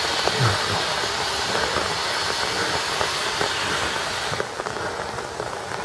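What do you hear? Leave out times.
Rain pattering steadily on umbrellas and the ground, with many small drop ticks.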